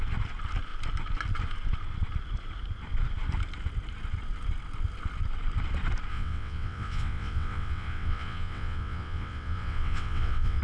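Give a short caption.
Mountain bike ridden over a dirt trail: wind buffeting the microphone over a steady low rumble from the tyres, with scattered clicks and rattles from the bike over the bumps.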